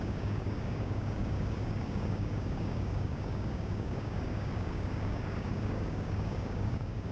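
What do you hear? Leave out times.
Jabiru J160 light aircraft in flight: its four-cylinder engine and propeller running at a steady cruise drone, buried in heavy wind rush over the microphone.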